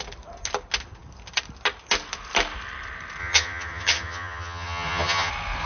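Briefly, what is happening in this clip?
Irregular sharp clicks and knocks, as of objects being handled, set down or struck.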